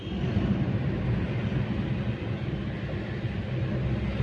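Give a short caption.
Steady road and engine rumble of a moving car heard inside its cabin.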